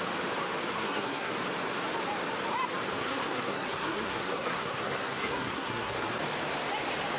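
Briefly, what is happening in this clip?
Heavy truck engine labouring at low speed, its note wavering and slowly sinking, over the rush of a fast river.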